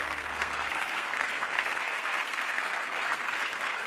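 Concert audience applauding, while a low held note from the band stops about half a second in.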